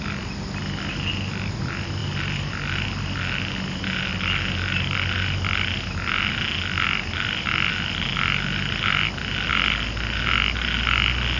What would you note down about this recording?
Frogs chirping, Wetland, Zoom H2n MS+XY